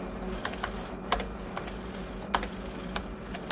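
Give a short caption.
Someone typing on a computer keyboard: irregular key clicks at an uneven pace, a few strokes sharper and louder than the rest.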